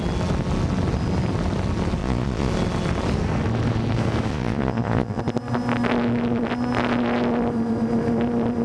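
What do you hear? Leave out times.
DJI Phantom 2 quadcopter's electric motors and propellers droning steadily, heard from the camera on board.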